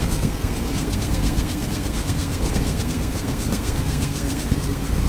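Fingers scratching through a cat's chin and cheek fur close to the microphone: a faint, rapid, rhythmic scratchy rubbing, several strokes a second.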